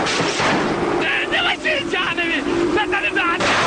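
Heavy gunfire at sea with men shouting over it; the noise changes abruptly near the end to a rushing hiss.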